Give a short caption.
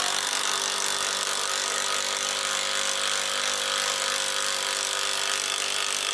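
Bosch GDR 12V-105 12-volt cordless impact driver driving long screws into timber, its impact mechanism hammering. It runs in long stretches with brief stops as the trigger is let off.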